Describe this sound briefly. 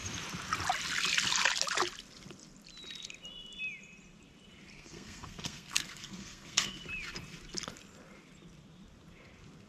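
A landing net being pushed and dragged through lily pads and weeds beside a kayak.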